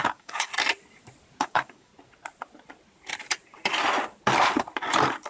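Clear plastic blister packaging being handled: scattered light clicks and crackles, then a busier stretch of rustling from about three and a half seconds in.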